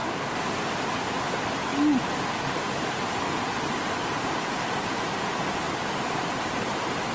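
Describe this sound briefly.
Steady rush of water from a rocky stream, with three short, low "mmm" hums from a person eating, spread through.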